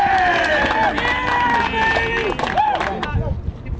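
Several voices shouting and cheering at once as a run scores in a baseball game, loud and overlapping with some long held yells, dying down a little over three seconds in.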